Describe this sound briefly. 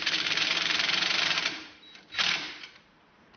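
Bolts being tightened with a 7/16 inch socket on a UTV accessory mount: scattered clicks and knocks of the tool on the fasteners.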